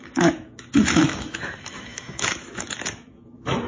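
Foil LEGO minifigure blind-bag packets crinkling and crackling in irregular bursts as they are handled.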